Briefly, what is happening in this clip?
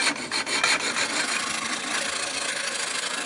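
Hand metal file rasping back and forth across an O1 tool steel knife blank, cutting the blade's bevel.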